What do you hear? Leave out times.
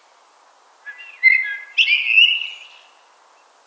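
Common blackbird singing.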